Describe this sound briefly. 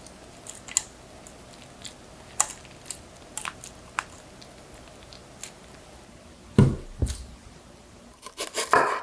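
Chef's knife chopping an onion on a bamboo cutting board.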